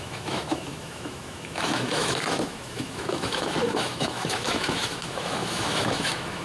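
Cardboard box being torn open by hand, its taped flaps crackling loudly about two seconds in, then rustling and light knocks as the contents are handled.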